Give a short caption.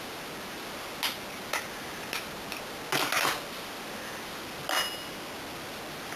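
Scattered sharp clicks and taps over a steady low hiss.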